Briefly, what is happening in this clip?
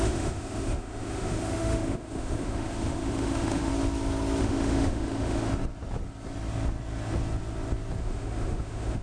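Mercury outboard motor running steadily at towing speed, its engine note holding an even pitch.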